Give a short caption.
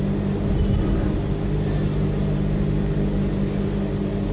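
Steady electric hum.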